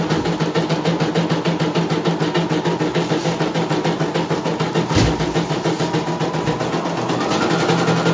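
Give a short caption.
CNY E900 computerized embroidery machine stitching a design: a rapid, steady needle clatter as the embroidery unit moves the hoop.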